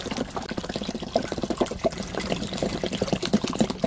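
A stream of water pouring into a stainless steel stockpot full of vegetables and dried anchovies, splashing and gurgling steadily as the pot fills for anchovy broth.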